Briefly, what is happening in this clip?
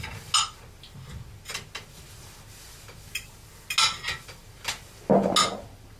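Knives and forks clinking and scraping on china dinner plates: scattered sharp clinks.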